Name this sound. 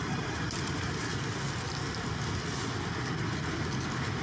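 ambient noise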